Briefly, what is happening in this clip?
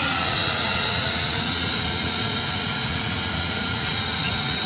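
E88 mini quadcopter drone's motors and propellers whining steadily as it hovers.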